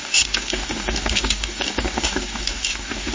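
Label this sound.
rustling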